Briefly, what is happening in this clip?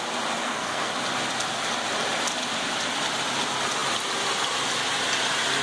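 A truck driving through a flooded street in rain.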